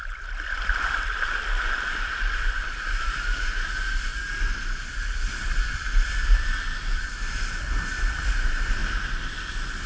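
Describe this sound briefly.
Wakeboard being pulled across lake water by a cable tow: wind buffets the camera's microphone and water rushes under the board, over a steady high whine that wavers slightly in pitch.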